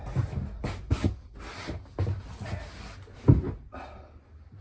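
Footsteps on a wooden floor and a man sitting down on a cushioned wooden dinette bench: several knocks and fabric rubbing, the loudest knock about three seconds in as he settles onto the seat.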